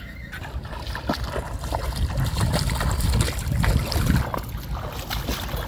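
Bare feet splashing through shallow river water while wading, a run of sloshing splashes that is loudest in the middle.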